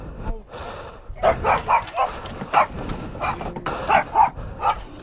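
A dog barking repeatedly, in short barks about two or three a second from about one and a half seconds in.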